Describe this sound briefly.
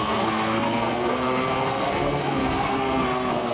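Yamaha KT100J two-stroke kart engine heard onboard at racing speed, its revs rising and falling as the kart brakes and accelerates through the corners.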